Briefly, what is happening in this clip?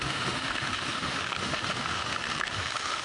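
Outboard motor pushing an inflatable boat through choppy water in heavy rain, running steadily, with water rushing and splashing along the hull and rain hissing.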